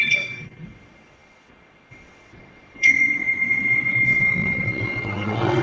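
Two bell-like chimes: a short one about a third of half a second in, and a louder one about two and a half seconds in whose single high tone rings on and slowly fades. A low rumble swells under it near the end.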